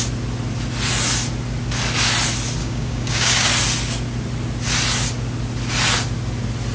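A large feather swept back and forth through the air, giving about six soft, airy swishes, over a faint steady low hum.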